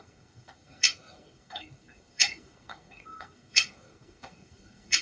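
Four faint, sharp ticks, evenly spaced a little over a second apart, with a few fainter clicks between them over near silence.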